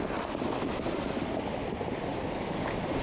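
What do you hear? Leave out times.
Surf breaking and washing over a beach of rounded cobbles, with the stones clicking and rattling against each other in the moving water.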